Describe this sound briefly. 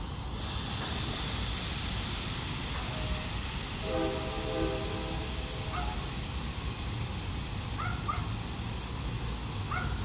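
A CSX freight train's locomotives running with a low steady rumble while the train stands or creeps, and crickets chirping in a steady pulse.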